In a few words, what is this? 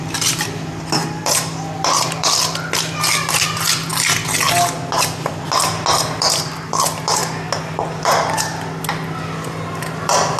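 spoon and bowl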